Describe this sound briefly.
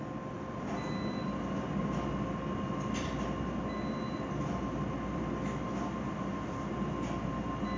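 Commercial laundromat dryer running loudly: a steady rumble from the tumbling drum with a constant whine over it. A few short beeps sound faintly now and then.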